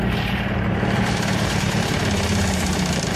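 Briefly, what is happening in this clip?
Suzuki 15 hp oil-injection two-stroke outboard motor idling steadily in a test barrel.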